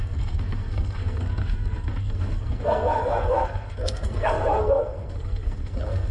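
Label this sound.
dog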